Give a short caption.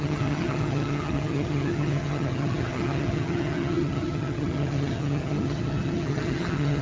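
Corded electric hair clippers buzzing steadily as they cut a child's hair.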